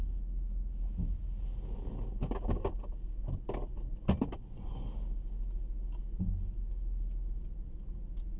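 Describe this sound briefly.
Car engine and road rumble heard from inside the cabin while driving.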